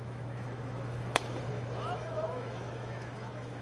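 A 99 mph four-seam fastball pops into the catcher's mitt once, a single sharp crack about one and a half seconds in, over the steady murmur of a ballpark crowd.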